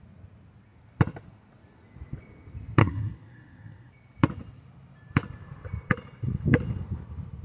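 A basketball bounced by hand on a dirt-and-gravel driveway: about seven sharp single smacks at uneven intervals, a second or so apart.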